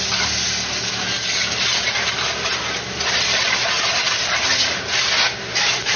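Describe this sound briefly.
Water spraying onto a vehicle being washed: a steady hiss, with a low hum underneath.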